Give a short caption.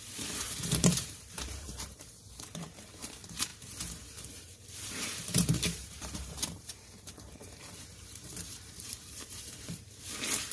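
Rubber-gloved hands squeezing and kneading a sponge soaked in thick foamy cleaning paste.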